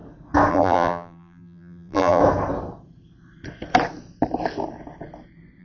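Metal mixing bowl being rinsed under a running kitchen tap: water splashing into and off the bowl in two bursts, then a few sharp knocks and clatter.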